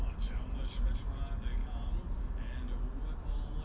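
Engine and road noise of the harness-racing start car heard from inside its cabin: a steady, heavy low rumble, with indistinct voices over it.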